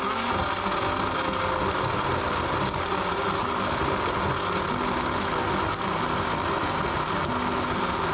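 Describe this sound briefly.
Philips countertop blender running steadily, its motor whirring as it purées a thick chilli and shrimp-paste sambal.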